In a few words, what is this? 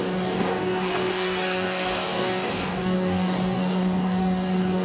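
diesel engine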